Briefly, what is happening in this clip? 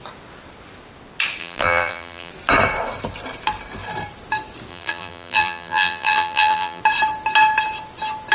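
Cookware being handled.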